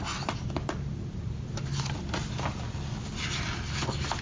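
Pages of a large picture book being handled and turned: a few light clicks, then a soft paper rustle about three and a half seconds in, over a faint low room hum.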